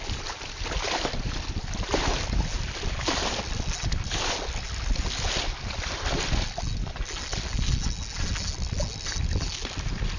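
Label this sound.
wind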